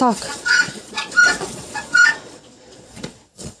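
Hens calling loudly, "shouting": a falling squawk at the start, then three short sharp calls less than a second apart, dying away after about two and a half seconds. Calls like these, which start in January, months before the hens begin to lay in April.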